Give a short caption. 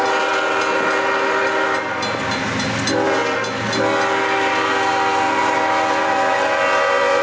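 Freight diesel locomotive's air horn sounding for a grade crossing: several long blasts with short breaks.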